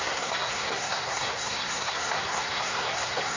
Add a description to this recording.
Cicadas called, Stream sound, Frogs called, The upper reaches of the river, Bird sounds, Zoom H2n MS+XY